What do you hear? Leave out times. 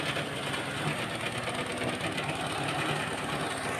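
Engine-driven rice thresher running steadily while rice stalks are fed through it.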